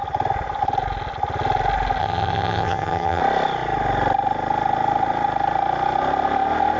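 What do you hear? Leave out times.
Honda SL90's single-cylinder four-stroke engine running under way.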